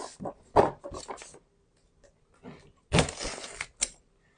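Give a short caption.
Plastic shrink wrap being torn and crinkled off a cardboard board-game box, in irregular bursts of tearing and rustling with short pauses between, along with the box being handled.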